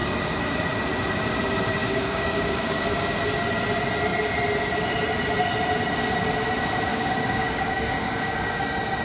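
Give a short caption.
E2 series Shinkansen pulling away from an underground platform and accelerating, its traction motors whining in several rising pitch glides over a steady rumble that grows louder.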